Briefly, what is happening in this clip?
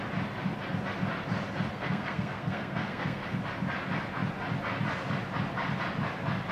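Narrow-gauge steam train running.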